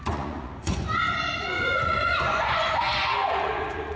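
Two rubber playground balls thudding on a gym floor about half a second apart, then a long, high-pitched shout lasting about two seconds, echoing in the hall.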